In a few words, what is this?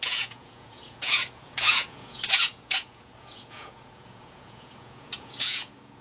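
file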